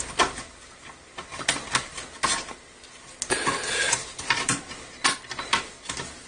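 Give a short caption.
Irregular small clicks and taps of plastic wire connectors being fitted onto a circuit board's pin headers while the board is handled inside a soldering station's metal case.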